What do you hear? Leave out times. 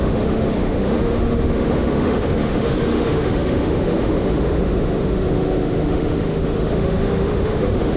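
Racing kart's engine running hard under load, heard loud and close from the kart itself, its pitch wavering up and down as the kart is driven through the corners.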